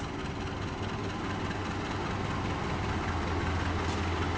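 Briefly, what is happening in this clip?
Diesel-electric locomotive pulling slowly into a station.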